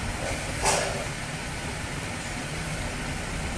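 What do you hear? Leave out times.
Steady background noise, heavier in the low end.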